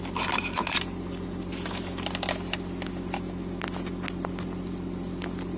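Scattered small clicks and taps of a USB car charger and its cable being handled in the centre-console power socket, with two sharper clicks in the first second, over a steady low hum. No charging chime from the phone follows: the socket is dead, its fuse blown.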